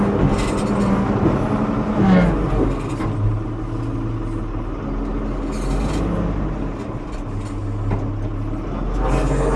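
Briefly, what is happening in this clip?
Ford 550 backhoe's diesel engine running, its pitch rising and falling several times as the machine works, with scattered knocks.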